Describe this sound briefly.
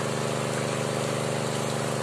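Small petrol-engine water pump running steadily at constant speed, feeding flushing water through the hose into the drill pipe of a hand-turned bored well.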